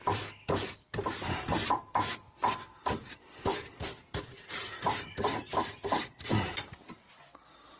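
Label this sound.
brush scraping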